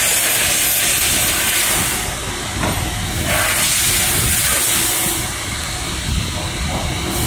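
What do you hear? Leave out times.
Factory workshop noise.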